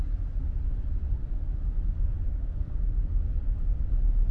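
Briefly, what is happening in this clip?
Wind buffeting the microphone on the open deck of a car ferry: a loud, gusting, fluttering low rumble with no steady tone.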